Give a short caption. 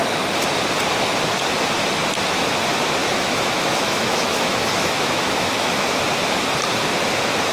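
Steady rushing of flowing water, with a few faint short clicks now and then.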